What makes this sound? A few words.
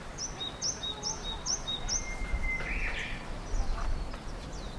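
bird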